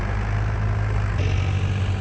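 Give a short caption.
Powertrac Euro 45 tractor's diesel engine running under load as the tractor works to get out of deep loose sand; its steady low note shifts in pitch and level several times.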